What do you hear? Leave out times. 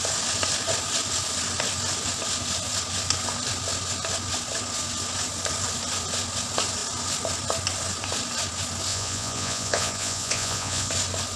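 Diced pumpkin and okra sizzling in oil in a non-stick pan as a spatula stirs them, with frequent light taps and scrapes of the spatula on the pan.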